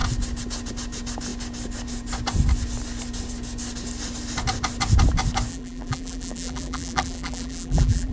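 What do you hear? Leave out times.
Cloth rag rubbing and scrubbing over the parkerized steel of an M1A rifle's rear sight and receiver, wiping white crayon wax off with a little alcohol, with a few soft knocks as the hand bumps the rifle. A faint steady hum runs underneath.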